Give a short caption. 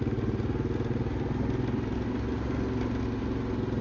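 ATV engine running steadily at a low, even speed while driving along a gravel track.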